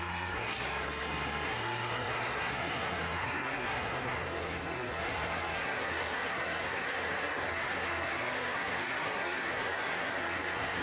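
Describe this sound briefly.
KiHa 189 series diesel train running, its engines droning low and steady while the overall sound builds gradually louder.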